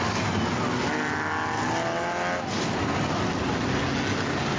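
A pack of enduro stock cars running at racing speed, engines and tyres making a loud, steady noise. A little after half a second in, one engine's note climbs for about a second and a half.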